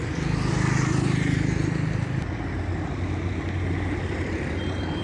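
Street traffic: a motor vehicle's engine hum swells and passes about a second in, then a steadier low engine hum carries on.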